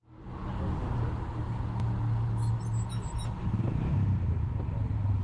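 Winged 305 sprint car's V8 engine idling steadily, heard from the cockpit. It cuts in abruptly a moment after the start.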